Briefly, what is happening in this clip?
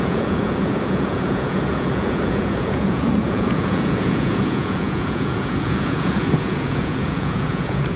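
Historic train of Centoporte carriages running along the track, heard from on board: a steady rumble of wheels on rails that holds at an even level throughout.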